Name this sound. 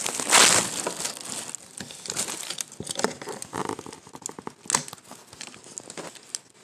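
packaging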